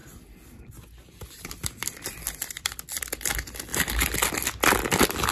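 Foil wrapper of an Upper Deck hockey card pack crinkling as it is handled and torn open by hand. It starts about one and a half seconds in and grows louder toward the end.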